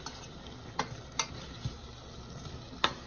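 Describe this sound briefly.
Diced potatoes and onions frying in a stainless steel pot with a steady sizzle.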